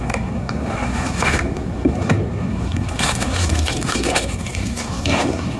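A cardboard knife box being handled and opened with a few light clicks and taps, then clear plastic wrapping crinkling in bursts as the wrapped knife is lifted out and turned in the hands.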